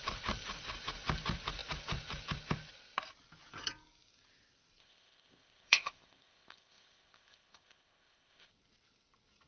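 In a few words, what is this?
stirring food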